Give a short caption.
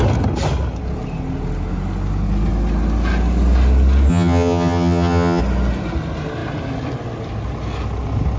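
Mack MR garbage truck's diesel engine running under the Leach rear-loader packer as it cycles, with several sharp bangs as trash carts are tipped into the hopper.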